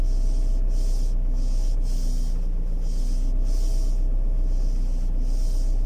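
Steady low rumble of a car interior with a faint steady hum, overlaid by soft hissing pulses that repeat about every two-thirds of a second.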